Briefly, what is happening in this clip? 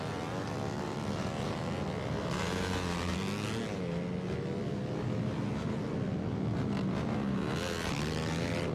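A pack of small motorcycles and scooters, several with aftermarket exhausts, revving and passing close by. Many engine notes rise and fall over one another again and again.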